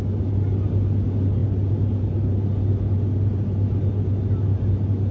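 Cabin noise of a turboprop airliner in flight: a steady low propeller drone with the rush of engine and airflow, unchanging throughout.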